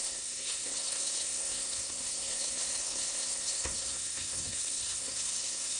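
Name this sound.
water tap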